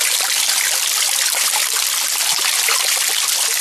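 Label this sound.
running water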